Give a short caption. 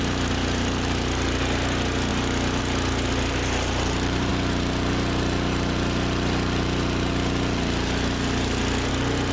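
Craftsman 522 two-stage snowblower's 5 hp Tecumseh Snow King engine running steadily after a cold start.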